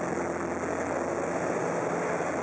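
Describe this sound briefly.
Super Decathlon's four-cylinder Lycoming engine and propeller running steadily in flight, heard from the cockpit over rushing air noise. The engine note shifts up and down in pitch several times through aerobatic manoeuvres.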